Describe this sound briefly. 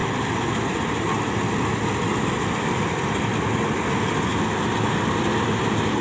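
Malkit 997 combine harvester running steadily under load as it cuts and threshes wheat.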